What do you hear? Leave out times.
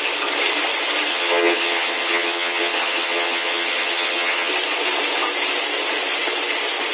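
Hot oil sizzling steadily as breaded squid pieces deep-fry in a saucepan on low heat, a continuous crackling hiss.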